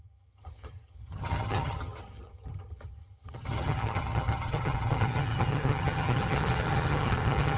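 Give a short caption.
A 1978 Moto-Ski Futura snowmobile's 440 two-stroke engine starting.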